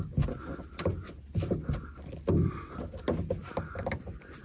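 Flat-blade screwdriver prying at the plastic lens of a 2007 Honda Civic's dome light: a series of small plastic clicks and taps, the sharpest about two and a half seconds in.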